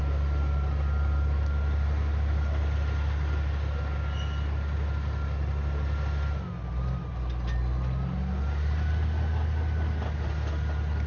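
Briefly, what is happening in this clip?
Motor vehicle engine running steadily with a deep drone.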